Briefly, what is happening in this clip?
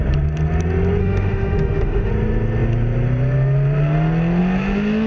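Motorcycle engine heard from the bike being ridden.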